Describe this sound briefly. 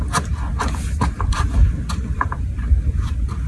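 Low wind rumble on the microphone.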